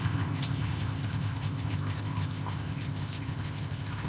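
Steady low electrical hum with a faint watery hiss from running water-pump and filtration equipment, unchanging throughout.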